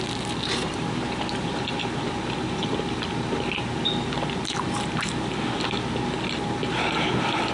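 Close-up mouth sounds of a person chewing a bite of birria pizza with a crisp, charred crust: wet chewing with sharp little crunches scattered through, a few louder ones near the middle and near the end.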